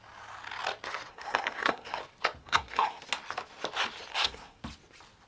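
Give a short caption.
Scissors cutting a paper template.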